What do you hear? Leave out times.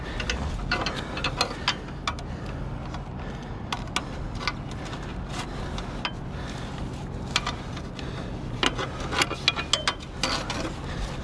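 Irregular metallic clicks, clinks and knocks as a firefighter's gloved hands, clip and harness hardware bump against the rungs and rails of a fire truck's aerial ladder, over a steady low hum.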